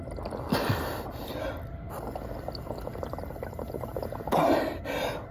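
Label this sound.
straw bubbling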